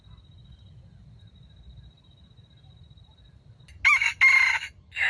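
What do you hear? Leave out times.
Red junglefowl rooster crowing.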